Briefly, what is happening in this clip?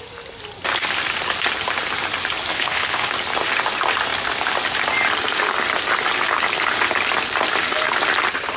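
Battered chicken pieces deep-frying in hot oil in a frying pan.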